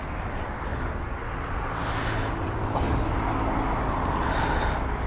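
Steady motor-vehicle engine and traffic noise, with a few faint light clicks.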